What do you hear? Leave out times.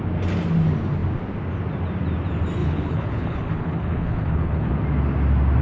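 Outdoor city ambience of road traffic: a steady low rumble of vehicles with a general hiss.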